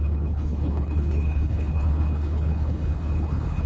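Steady low drone of a passenger ferry's engine, with a faint high whine and the rush of churned water and wind over it.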